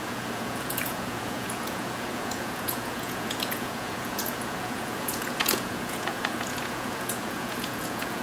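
Close-miked eating sounds: chewing and sucking tomato sauce off fingers, with scattered small wet clicks and smacks over a steady background hiss. Near the end come a few sharper clicks as a piece of crispy naan bread is torn by hand.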